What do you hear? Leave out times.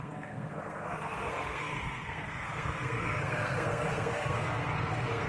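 The turbocharged Nissan diesel engine of a 125 kVA generator set running at a steady speed.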